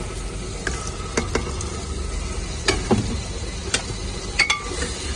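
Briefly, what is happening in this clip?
Red lentils frying in hot oil in an aluminium pressure cooker while a steel ladle stirs them, knocking and scraping against the metal pot in about seven sharp clinks. A steady low hum runs underneath.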